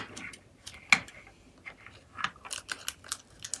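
Scissors snipping and clicking as a small plastic packet is cut open: scattered sharp clicks, one louder about a second in, then a run of small quick clicks near the end.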